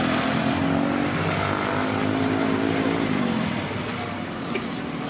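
A motor vehicle's engine running steadily, then dropping in pitch and fading about two and a half seconds in as it passes by.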